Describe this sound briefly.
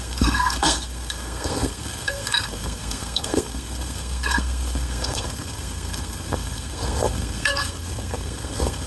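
Metal spoon and fork clinking and scraping against a ceramic bowl of noodle soup in scattered single knocks, each with a short ring.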